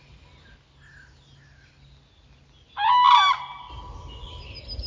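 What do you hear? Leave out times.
Outdoor morning bird sounds.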